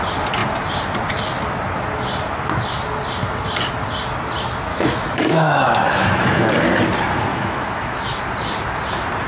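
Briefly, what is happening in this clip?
Sewing machine being handled: scattered light clicks and knocks from its housing and parts.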